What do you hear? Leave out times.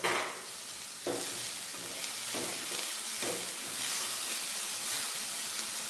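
Julienned vegetables sizzling as they are stir-fried in a non-stick kadai.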